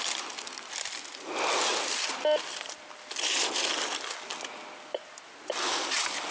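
Dry leaf litter crunching and rustling as a Garrett metal detector's search coil is swept through it, with the detector giving short beeping tones that signal metal under the coil: one beep about a third of the way in, then several in quick succession near the end.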